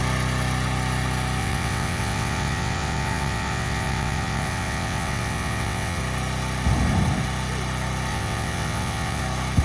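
Petrol-engine balloon inflator fan running steadily at full speed, blowing cold air into a hot air balloon envelope during cold inflation. A brief low rumble breaks in about six and a half seconds in.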